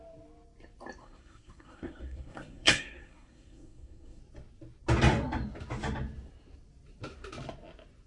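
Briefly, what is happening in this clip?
Two ringing metal clanks from a steel stovetop kettle being handled.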